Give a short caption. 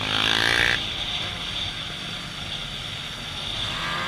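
Motorcycle engine on board revving up and falling back again and again as the bike accelerates and slows around the track. The rising and falling pitch sweeps come several times over a steady rush of running noise.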